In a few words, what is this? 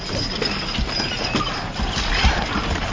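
horse hooves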